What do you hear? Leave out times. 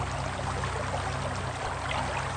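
Shallow stream water trickling and running over stones in a steady, even flow, over a low steady hum.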